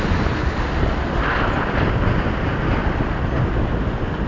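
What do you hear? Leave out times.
Wind buffeting the microphone of an action camera held out on a selfie stick from a moving motor scooter, over the scooter's engine running.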